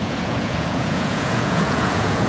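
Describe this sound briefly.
Small lake waves breaking on a pebble beach and washing up over the stones.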